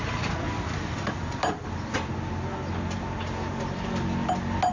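Five sharp hammer knocks on the work inside a tub made from an old tyre. The loudest come about one and a half seconds in and just before the end, over a steady low hum.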